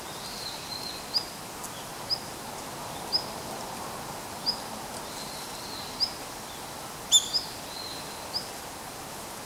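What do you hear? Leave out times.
Male long-tailed rosefinch giving its call.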